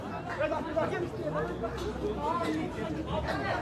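Men's voices chatting close by, overlapping and indistinct, with no clear words.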